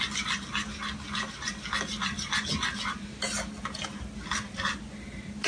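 A spoon stirring a runny mix of taco seasoning, olive oil, vinegar and water in a small ceramic bowl, scraping around the bowl in quick, even strokes, about four or five a second. Near the end come a few louder clinks of the spoon against the bowl.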